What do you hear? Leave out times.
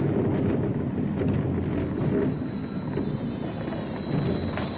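Family roller coaster train rumbling along its steel track.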